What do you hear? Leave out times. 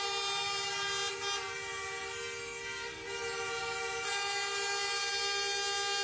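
Several bus horns sounding together in long, overlapping held blasts.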